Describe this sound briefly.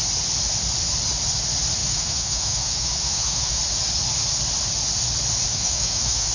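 A steady, high-pitched hiss that holds an even level, with no distinct calls or knocks standing out.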